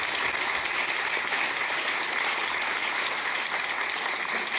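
Audience applauding: many hands clapping at a steady, even level.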